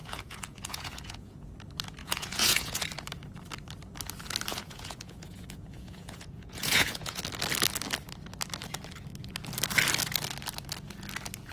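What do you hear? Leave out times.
Clear plastic packaging bag crinkling and tearing as hands open it, in repeated bursts for most of the time.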